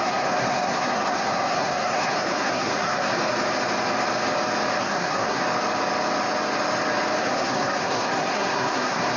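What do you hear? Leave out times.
Mori Seiki MV653 CNC vertical machining center milling under flood coolant: a steady rush of coolant spraying over the workpiece, with a few steady tones from the cut and the machine.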